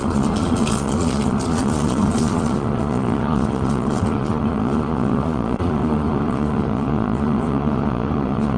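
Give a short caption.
Steady street traffic noise: a constant low hum under an even wash of sound, with a few faint clicks.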